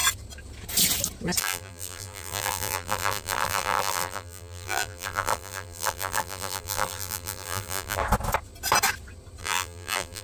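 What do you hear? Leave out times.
Kitchen knife chopping on a wooden cutting board.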